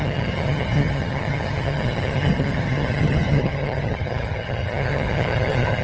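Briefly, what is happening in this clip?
Container freight train wagons rolling past close by.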